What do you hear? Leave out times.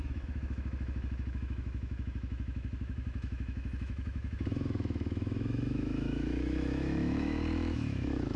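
Motorcycle engine running under throttle.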